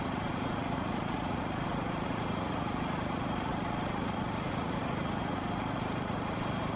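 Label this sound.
generator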